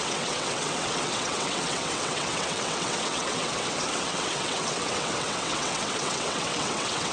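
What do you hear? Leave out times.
Steady hiss of rain, even and unchanging throughout.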